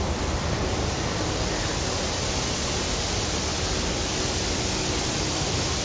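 Steady rushing of water, an even hiss with no break, over a faint steady low tone.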